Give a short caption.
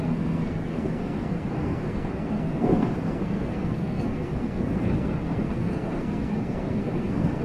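JR West 225 series electric multiple unit running at a steady speed, heard from inside the car: a continuous rumble of wheels on rail with a low steady hum, and a few single knocks from the track.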